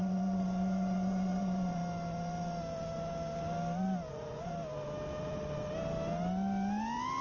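Diatone R568 FPV quadcopter's brushless motors and propellers whining, recorded on board. The pitch holds steady, dips briefly twice a little past halfway, then climbs over the last second or so as the throttle is pushed up.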